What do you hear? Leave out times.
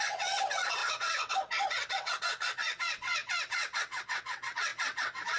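Laughing kookaburra calls: a continuous run of rapid, chuckling 'laughing' notes.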